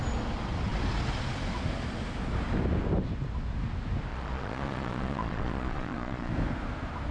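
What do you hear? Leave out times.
Road traffic: cars driving through a busy street intersection, a steady rumble with passing swells.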